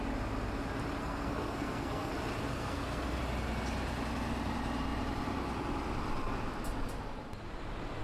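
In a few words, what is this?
bus engine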